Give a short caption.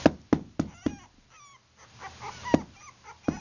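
Yorkshire Terrier puppies whimpering, with many short, high-pitched calls throughout.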